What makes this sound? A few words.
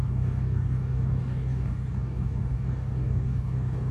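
truck engine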